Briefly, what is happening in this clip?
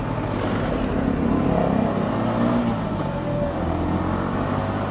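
Yamaha XSR155's single-cylinder engine running under way, its pitch rising and falling with the throttle, over a steady rush of wind and road noise.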